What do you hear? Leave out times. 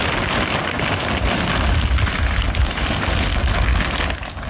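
Large sheet of clear polyethylene greenhouse film crackling and rustling as it is pulled and handled, with a low rumble underneath.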